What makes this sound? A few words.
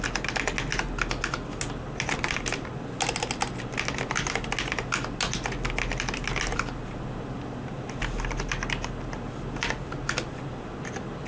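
keyboard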